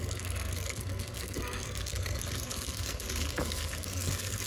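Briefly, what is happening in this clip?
Small batter pancakes frying in fat on a nonstick pan.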